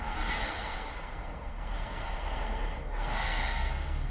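A woman breathing Ujjayi breath, slow, audible breaths drawn through a narrowed throat with a soft ocean-like hiss, each swell lasting a second or more. The breathing is faint.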